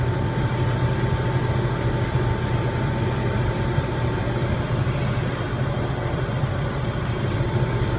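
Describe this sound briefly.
Kitchen range hood fan running over the stovetop: a steady low hum with a faint constant whine.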